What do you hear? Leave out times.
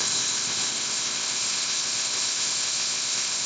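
Arc noise from a small 110-volt wire-feed welder laying a weld bead on a steel bumper bracket: a steady hiss that runs on without a break. This is the first pass at a lower heat setting, before the heat is turned up.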